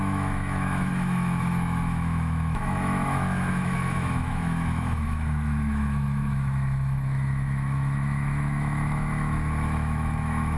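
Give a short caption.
Ducati Sportclassic Sport 1000's air-cooled L-twin engine running hard as the motorcycle climbs uphill, its pitch rising and falling repeatedly with the throttle.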